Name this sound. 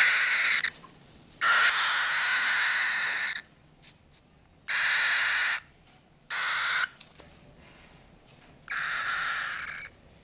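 cockatiel chick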